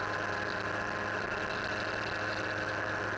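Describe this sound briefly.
Motorcycle engine running at a steady cruising speed, heard from a camera mounted on the bike, over a haze of wind and road noise; the pitch holds nearly steady.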